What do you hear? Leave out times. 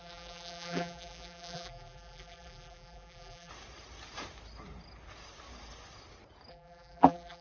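Long green leaves rustling and swishing as they are laid over a shelter roof for thatch.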